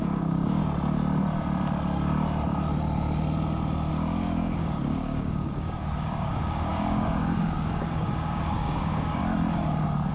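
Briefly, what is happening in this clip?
Dirt bike engine running under way.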